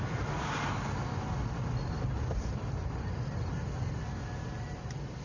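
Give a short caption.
Road and engine noise heard inside a moving car.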